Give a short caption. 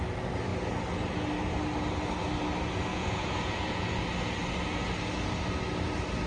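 Airbus A320neo's Pratt & Whitney PW1100G geared turbofans running at low power as the airliner taxis: a steady whine over a rumbling noise.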